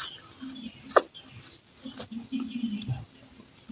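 Close-up mouth sounds of someone eating fried instant noodles: a slurp as a forkful is sucked in, then chewing with wet mouth clicks. There is a sharp click about a second in and another near the end.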